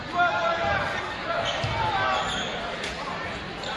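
A basketball being bounced on a hardwood gym floor, with voices echoing around the hall.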